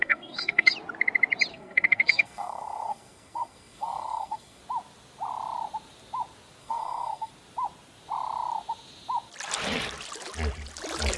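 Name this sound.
cow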